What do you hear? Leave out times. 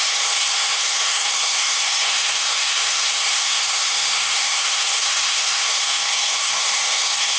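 Sandblasting gun blasting rust off charcoal-iron parts inside a sandblasting cabinet: a loud, steady hiss of compressed air and abrasive, with a steady hum underneath.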